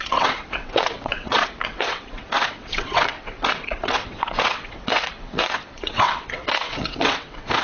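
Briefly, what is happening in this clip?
Frozen passion fruit pulp and seeds being bitten and chewed with the mouth close to a clip-on microphone: a quick, irregular run of sharp icy crunches.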